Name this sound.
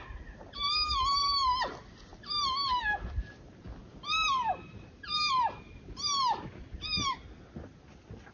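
elk call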